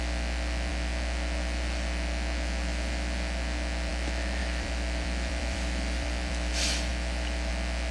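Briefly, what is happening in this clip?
Steady low electrical mains hum with thin overtones, carried by the sound system.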